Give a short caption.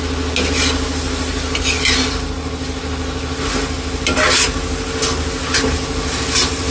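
Steel ladle stirring and scraping thick beetroot-and-carrot halwa around an iron kadai, with irregular scrapes and clinks against the pan over a steady low hum. The halwa is in its last minutes of cooking down to a thick, nearly dry mass.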